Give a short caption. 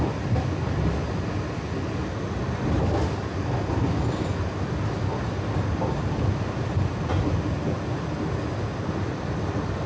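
A train running along its track: a steady low rumble with a few faint clacks.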